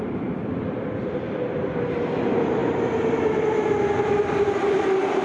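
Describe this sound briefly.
Moscow metro train running, with a steady rumble of wheels on rails.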